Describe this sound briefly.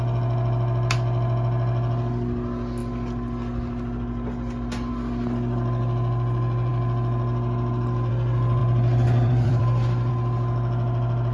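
Intertherm mobile home furnace's draft inducer motor running with a steady electrical hum.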